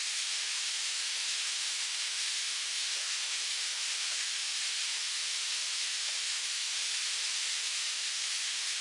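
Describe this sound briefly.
Small waterfall and stream water splashing into a rocky pool: a loud, steady, even rush of water.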